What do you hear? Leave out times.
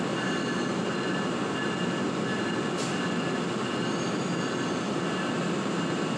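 NJ Transit ALP-46A electric locomotive standing at the platform, its onboard blowers and equipment running with a steady drone and a high whine.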